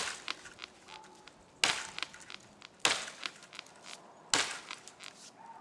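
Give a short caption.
A Rinaldi "American" boy's axe, a small trade-axe pattern, chopping into a fallen beech log.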